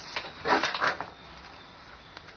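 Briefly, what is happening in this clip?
Rigid PVC electrical conduit being handled, with rubbing, scraping and knocking, while a coiled steel bending spring is pushed and slid into the pipe.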